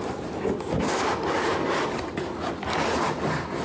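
Brown packing paper rustling and scraping as sheets are pulled from between stacked plates, in two longer swells, about a second in and about three seconds in.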